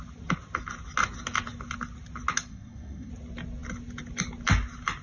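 Small irregular clicks and taps of a precision screwdriver and tiny screws against the battery and case of an opened MacBook Pro while the battery screws are being fitted, with the loudest knock near the end.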